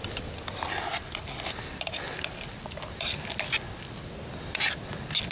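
A utensil stirring and scooping cooked spaghetti in a camping bowl, with irregular clicks and scrapes against the bowl.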